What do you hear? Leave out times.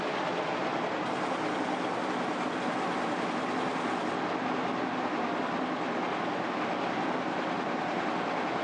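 Flatbed rice dryer's blower fan and its small stationary engine running steadily: a loud, even rush of air with a low engine hum underneath.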